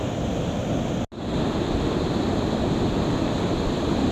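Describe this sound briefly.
River water rushing over a low concrete weir and down rocky rapids: a steady, loud noise of falling and churning water.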